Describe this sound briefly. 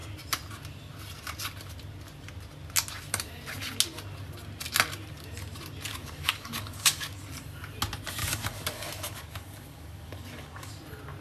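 Hands unpacking a cardboard gift box: scattered clicks, taps and rustles as a coiled cable, a fabric watch strap and inner trays are handled.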